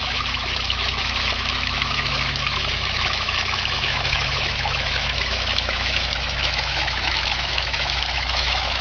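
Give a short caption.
Sump-pump-fed bubbling rock fountain: water welling up out of the top of a boulder and splashing down into a stone basin, a steady trickle and splash.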